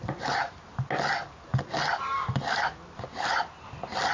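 Kitchen knife dicing fresh nopal cactus paddles on a wooden cutting board: a series of crisp cuts through the juicy pad, each ending in a knock of the blade on the wood, about one every half second to second.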